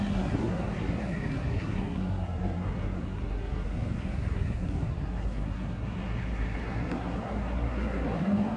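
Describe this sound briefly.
Road traffic passing close by: motorbikes and cars driving past one after another, their engines making a steady low hum.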